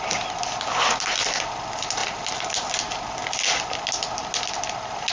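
Small scissors cutting the plastic film wrapper of a stick of modelling clay: a scattered series of short, sharp snips.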